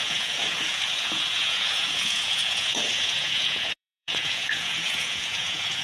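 Chicken curry sizzling in a pan as it is stirred with a spatula: a steady sizzle with a couple of sharp clicks of the spatula on the pan. The sound drops out for a moment about three and a half seconds in.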